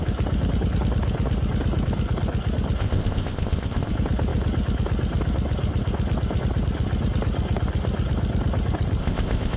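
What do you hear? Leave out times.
Yamaha SR400's air-cooled single-cylinder four-stroke engine idling steadily through its silencer, freshly repacked with glass wool, with a rapid even beat of exhaust pulses.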